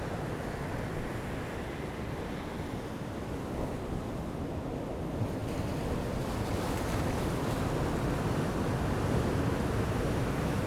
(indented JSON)
{
  "title": "Taitung City, Taiwan - Sound of the waves",
  "date": "2014-01-16 11:30:00",
  "description": "At the beach, Sound of the waves, Zoom H6 M/S, Rode NT4",
  "latitude": "22.75",
  "longitude": "121.16",
  "timezone": "Asia/Taipei"
}